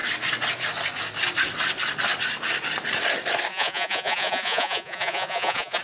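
Sandpaper rubbed by hand over a white-painted concrete wall coated with plaster-like crack filler, quick scratchy back-and-forth strokes, several a second. It is the wall being sanded smooth before the next coat of paint.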